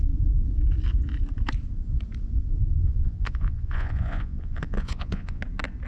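Wind rumbling on the microphone while a mountain bike rides uphill on a track, with many sharp clicks and crunches from the tyres and bike, coming thicker in the second half.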